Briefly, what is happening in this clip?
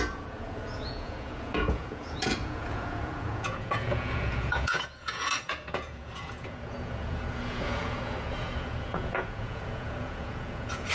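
A few sharp clicks and knocks as an air fryer basket is pulled out and handled.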